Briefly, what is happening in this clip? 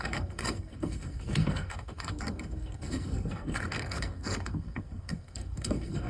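Pliers gripping and turning the knurled metal strain-relief nut on a Cat8 RJ45 plug to tighten it onto the cable: faint scattered clicks and scraping of metal on metal.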